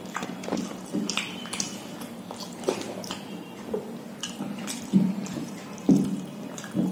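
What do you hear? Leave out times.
Wet, irregular mouth smacks and chewing of a person eating rice and dal by hand, along with fingers scraping the last of the food across a steel plate.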